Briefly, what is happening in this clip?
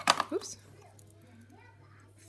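A small cardboard washi-tape box and its plastic packet being handled.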